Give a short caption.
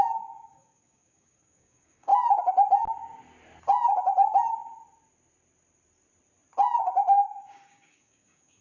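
Zebra dove (perkutut) singing.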